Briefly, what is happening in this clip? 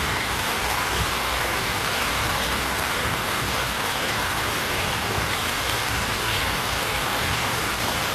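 Steady rainfall: an even, continuous hiss of rain with a few faint drop ticks.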